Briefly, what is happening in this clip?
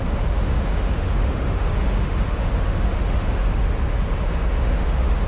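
Semi truck's diesel engine running steadily at low speed as the tractor-trailer creeps across a dirt lot.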